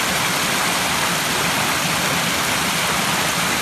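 Steady rushing of a woodland stream, an even wash of running water with no breaks.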